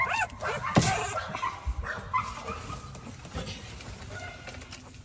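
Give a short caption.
Week-old puppies whimpering and crying.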